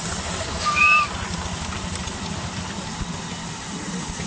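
Miniature steam train passing on the next track: a hiss of steam that fades about a second in, over a steady low rumble of the trains running. A short high-pitched tone sounds about a second in.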